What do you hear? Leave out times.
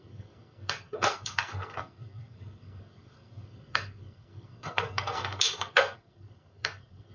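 Irregular clicks and crinkles of a thin clear plastic food tray being handled, as diced lardons are picked out of it by hand and scattered onto dough, over a faint steady low hum.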